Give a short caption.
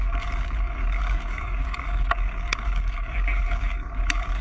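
Wind buffeting the microphone of a bike-mounted camera, over the rumble of a mountain bike's knobby tyres rolling on a paved lane, with scattered small clicks and rattles from the bike.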